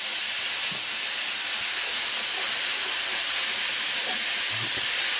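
Sweet-potato cooking water hitting a hot frying pan of oil, flour and chicken drippings, hissing and sizzling steadily as it flashes into steam: the pan being deglazed to make gravy.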